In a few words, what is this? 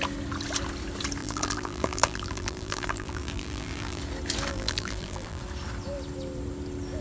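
fish handling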